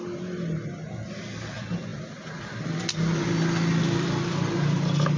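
A steady low engine-like motor hum that swells louder about two and a half seconds in, with a sharp click just after and another near the end.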